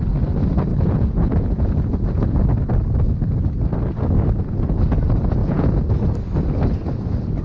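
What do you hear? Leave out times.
Wind buffeting the microphone of a mountain biker riding downhill, with a constant low rumble and many quick clicks and rattles from the bike running over the rough dirt trail.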